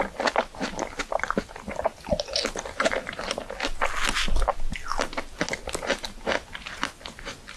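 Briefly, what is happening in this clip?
Chewing and biting into fresh strawberries with chocolate whipped cream, full of quick sharp mouth clicks.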